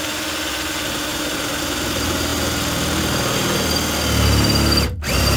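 Power drill with a 13 mm bit running under load, cutting through a spot weld in the Jeep's steel cargo floor pan. The sound grows louder and deeper about four seconds in as the bit bites. It stops for a moment just before five seconds in, then starts again.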